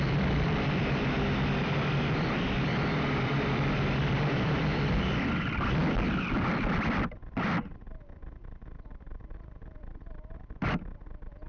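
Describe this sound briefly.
Syma X5C-1 quadcopter's four motors and propellers heard close up from its onboard camera, a loud steady buzz.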